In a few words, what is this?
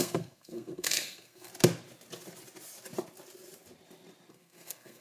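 cardboard box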